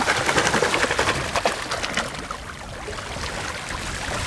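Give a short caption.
Water and wind noise on a sailing yacht at sea, broken by scattered knocks and clatters.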